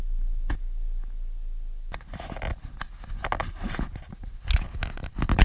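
Suzuki Jimny driving over a rough dirt track, heard from inside the cabin. A low rumble runs for about two seconds and then drops away. After that come irregular clicking and scraping rattles, loudest near the end.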